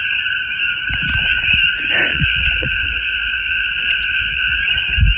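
Steady, high-pitched evening chorus of calling frogs and insects. A few low thumps of the phone being handled and moved, the loudest about four and a half seconds in.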